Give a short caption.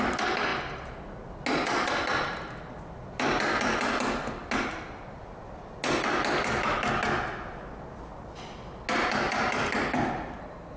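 Mallet driving a chisel into softwood, chopping the waste out of a bridle joint between saw kerfs.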